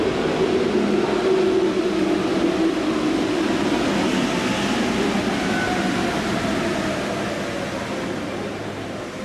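New rubber-tyred MP14 metro train running into an underground station and braking to a stop. A motor whine falls in pitch as it slows, under a steady rush of running noise that fades over the last few seconds.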